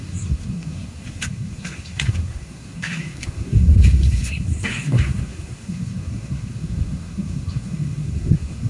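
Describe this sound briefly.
Open-air field ambience.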